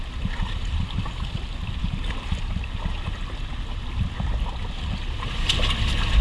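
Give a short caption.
Water splashing and gurgling against the side of a small boat, over a low steady rumble.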